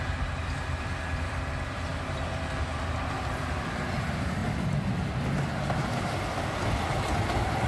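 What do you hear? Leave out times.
Sugar cane tramway train passing.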